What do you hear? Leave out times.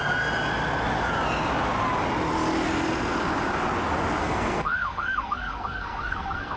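Unmarked police car sirens.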